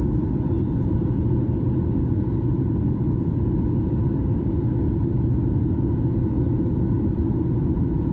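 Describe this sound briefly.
Jet airliner cabin noise in flight: a steady, loud drone of the engines and rushing air heard from inside the cabin at a window seat over the wing, with faint steady tones running through it.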